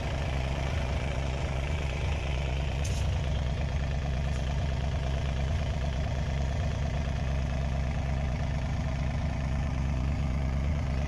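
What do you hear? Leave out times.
Diesel engine of a 2004 Case CX36 mini excavator idling steadily.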